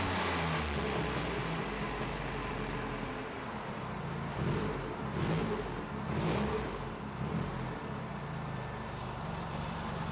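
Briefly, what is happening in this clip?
Supercharged 2.5-litre three-cylinder Triumph Rocket 3 engine at full throttle at the top of a dyno run.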